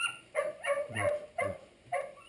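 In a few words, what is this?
dog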